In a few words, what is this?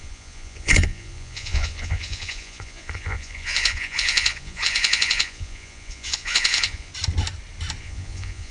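footsteps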